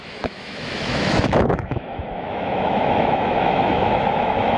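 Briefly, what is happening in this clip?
Water and riders rushing down an enclosed water slide tube: a steady, loud wash of noise.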